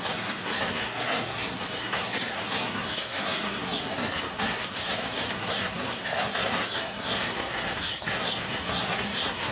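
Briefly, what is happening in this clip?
Steady, dense background ambience full of many short, high chirps, with scattered light clicks and taps.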